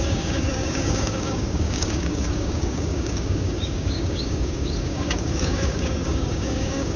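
Honeybees buzzing: a steady low hum of wings from a crowd of bees feeding at a feeder.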